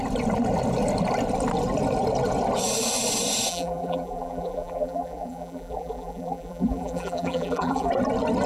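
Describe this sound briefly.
Scuba diver breathing through a regulator underwater: two long bubbly exhalations, each ending with a short high hiss.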